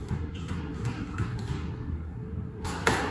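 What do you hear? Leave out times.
Squash rally.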